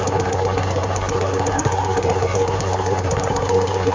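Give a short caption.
Home-built 12-volt Adams-type pulse motor driving a small diaphragm-style pressure water pump through a reduction gear: a steady mechanical hum with fast ticking and pump chatter.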